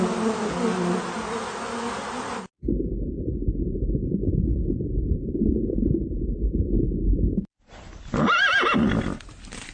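A swarm of honeybees buzzing on the comb for about three seconds, then a low, muffled underwater rumble. Near the end a horse whinnies once, loudly, its pitch rising and falling.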